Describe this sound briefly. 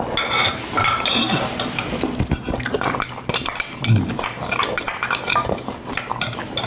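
Metal spoons scraping and clinking against grilled oyster shells and plates as people eat, in short, irregular clicks and scrapes.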